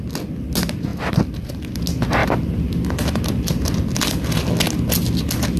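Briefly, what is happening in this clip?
Scratching and clicking of two large stag beetles, Dorcus titanus titanus and Dorcus antaeus, grappling on a looped carpet as their claws catch and pull at the pile.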